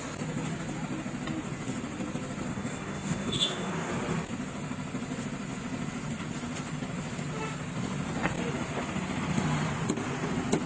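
Busy market background: a steady low motor hum with voices in the background, and a few sharp clicks of a knife on a wooden chopping block, mostly near the end.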